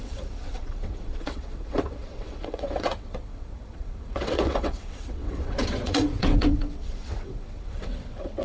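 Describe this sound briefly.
Kitchen drawers being slid open and shut and plastic plates handled inside them: scattered knocks, clatters and rustling.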